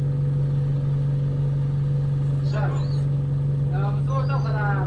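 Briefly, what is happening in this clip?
Bus diesel engine idling with a steady low drone while the bus stands still.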